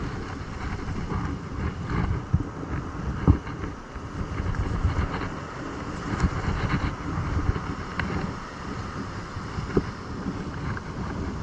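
Wind buffeting the microphone over the wash of surf on a beach, a rough low rumble that rises and falls, with a sharp knock about three seconds in.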